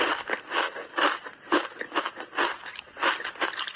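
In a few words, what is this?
ice chewing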